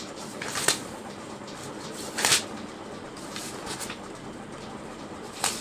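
Pages of a Bible being turned by hand: several short papery rustles, the loudest about half a second in and near two and a half seconds in.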